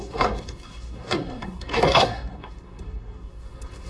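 Three short scrapes as a valve is tightened onto the water pipe, over a low steady hum.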